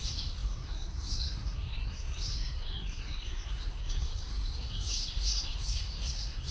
Friedhof Columbiadamm, Berlin - cemetery, spring ambience
Berlin, Alter Garnisonsfriedhof, cemetery ambience in early spring, birds, deep drone of near and distant traffic, cars, aircrafts, trains
(SD702, DPA4060)